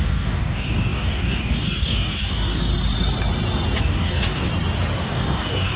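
Steady low rumble of road traffic and city noise, with a faint thin high-pitched hum coming in about half a second in.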